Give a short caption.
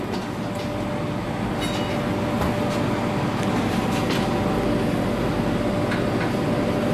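Steady machine hum with a few scattered knocks and clicks.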